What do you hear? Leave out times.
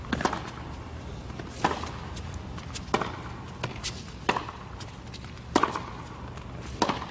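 Tennis ball being struck back and forth in a baseline rally.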